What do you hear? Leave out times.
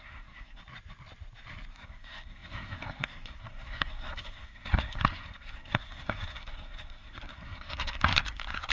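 Mountain bike riding fast down a dirt forest trail: tyres rolling over dirt and dead leaves, with frequent clatters and knocks from the bike over bumps.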